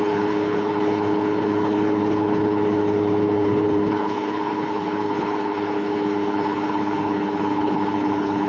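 Jeep driving at a steady speed on a paved road, heard from inside the cab: a constant engine and road drone that holds one pitch and drops a little in level about four seconds in.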